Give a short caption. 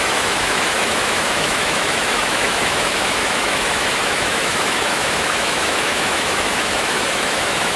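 Water running over a small cascade in a stream: a steady, even rush that does not change.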